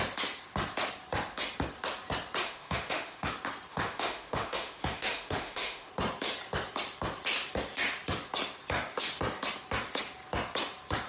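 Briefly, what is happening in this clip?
Soccer ball being juggled on the feet.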